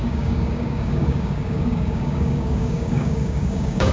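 Suburban electric train running along the track, heard from inside the carriage: a steady low rumble.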